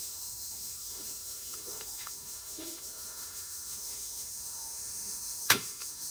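Crickets chirp steadily in the background while a plastic toy air pistol is handled. About five and a half seconds in, the toy pistol gives a single sharp click.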